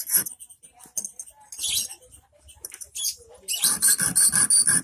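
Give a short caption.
Small hand file rasping in fast back-and-forth strokes across the tip of a 2.5 mm rust-proof steel wire, shaping the point of an eel hook.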